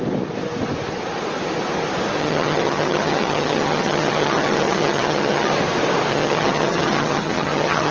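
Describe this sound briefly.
River water rushing steadily over a low weir, a continuous white-water noise.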